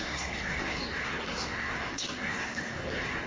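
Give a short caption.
A man eating rice and fried fish by hand close to the microphone: chewing, with sharp crunches now and then.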